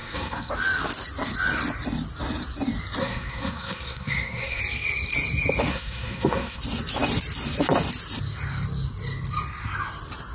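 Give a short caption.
Stone roller knocking and scraping on a flat grinding stone (ammikallu) as garlic, ginger and spices are crushed into a paste, in a quick irregular run of knocks.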